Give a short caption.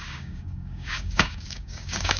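Vinyl LP jackets in plastic sleeves being flipped through in a crate: a run of light clicks and slaps as records tip against each other.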